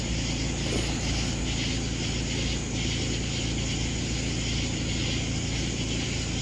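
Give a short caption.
Steady outdoor night ambience: a constant high chirring of insects, with a low steady hum underneath.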